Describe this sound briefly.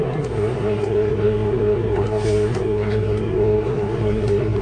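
Concrete mixer truck's engine held at raised revs on cruise, turning the drum to mix in water for slump: a loud, steady drone with a strong whine. A few faint knocks sound now and then.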